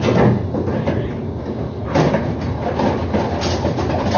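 Several short knocks and rustles of things being handled in a kitchen: one near the start, one about two seconds in, and a couple near the end.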